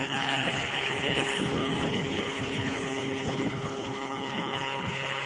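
Paramotor trike's engine and propeller running steadily at an even pitch overhead, with wind gusting on the microphone in the middle.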